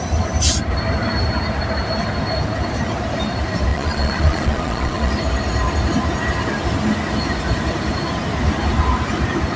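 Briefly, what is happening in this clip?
Diesel freight locomotives, a Ferromex EMD SD70ACe leading BNSF GE C44-9Ws, rolling slowly past with a steady deep engine rumble and the sound of steel wheels on rail.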